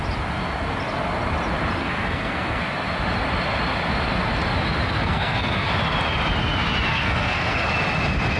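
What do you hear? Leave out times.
Boeing KC-46 tanker's two turbofan engines during a touch-and-go.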